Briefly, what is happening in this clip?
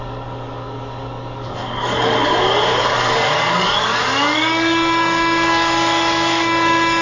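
Landis universal cylindrical grinder's grinding-wheel spindle starting up: a low hum.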